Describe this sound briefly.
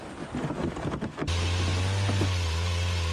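Footsteps crunching over snow-covered ice while a sled is dragged behind.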